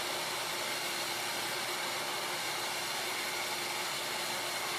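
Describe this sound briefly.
Electric bench grinder running steadily at speed while small plastic curling-shoe slider pieces are shaped against its spinning wheel.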